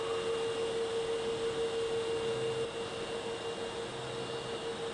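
Osaka Metro subway train at the station platform, its electrical equipment giving a steady, even-pitched whine over a constant rumble.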